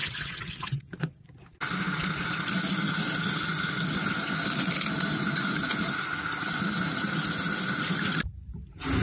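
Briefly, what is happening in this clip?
Tap water running from a sink faucet into a plastic bottle, filling it. The running breaks off and starts again several times.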